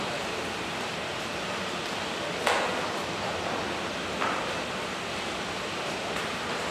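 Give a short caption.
Knife blade tapping now and then on a plastic chopping board while cutting a green capsicum.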